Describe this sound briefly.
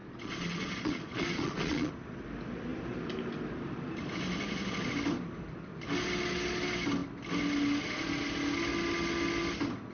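Juki industrial sewing machine stitching through jacket fabric in short stop-start runs.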